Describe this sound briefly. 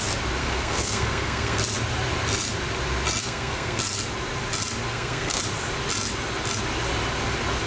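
Stick (arc) welding on a steel tube frame.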